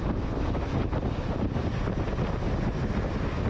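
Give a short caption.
Motorcycle riding at highway speed: wind buffeting the microphone over steady engine and road noise.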